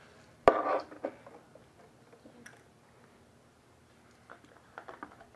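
Plastic containers handled on a tabletop: a sharp knock about a second in, then scattered light clicks and taps.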